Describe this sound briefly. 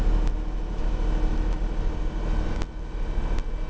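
Volvo B12BLE bus heard from inside the passenger cabin while driving: steady engine and road noise with a deep rumble, the engine note rising and falling as it runs, and a few brief knocks and rattles.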